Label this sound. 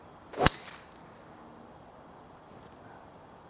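golf club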